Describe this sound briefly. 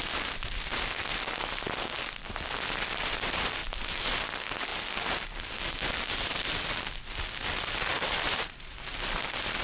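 Fingers rubbing and tapping quickly on the silicone ear of a binaural microphone, the ASMR 'helicopter' trigger.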